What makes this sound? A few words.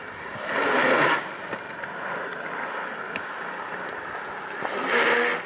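longboard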